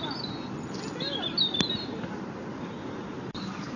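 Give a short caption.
Birds chirping and singing: a busy mix of many short, high chirps and brief trills, over a faint steady background hiss.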